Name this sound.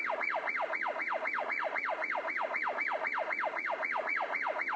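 siren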